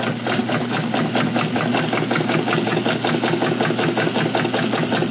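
Necchi BU sewing machine running, its needle stitching through leather at a fast, steady rhythm over the motor's hum, getting a little louder near the end. The leather is feeding smoothly.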